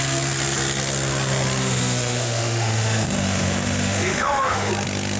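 ATV engine held at high revs while churning through a mud pit. Its pitch sags slowly, then drops abruptly about three seconds in. A voice shouts near the end.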